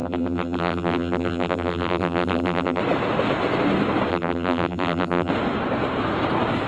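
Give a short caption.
Double-stack intermodal freight cars rolling past at steady speed: a continuous rumble of steel wheels on rail.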